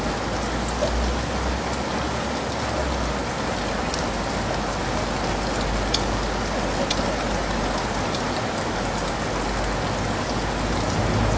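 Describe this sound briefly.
Steady rain falling: an even hiss with scattered sharp drop ticks.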